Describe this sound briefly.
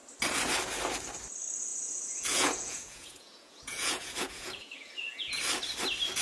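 Birds chirping, with high, short trilling notes, over a string of short scrapes from a small trowel digging into damp sand.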